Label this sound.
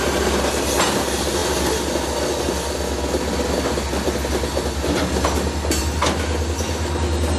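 train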